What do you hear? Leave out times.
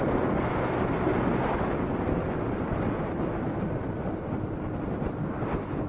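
Kawasaki Bajaj CT100's small four-stroke single-cylinder engine running at a steady cruising speed, under continuous wind and road noise.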